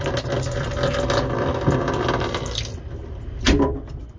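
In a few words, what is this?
draining water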